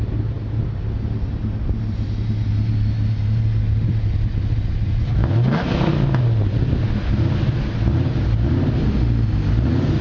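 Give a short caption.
2004 Dodge Ram SRT-10's 8.3-litre V10 running at low revs with a deep steady drone.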